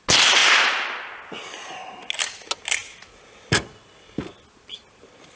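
A single .22 LR rifle shot from an FN Browning Trombone pump-action, with a long fading echo, followed by a few sharp metallic clicks as the pump action is worked.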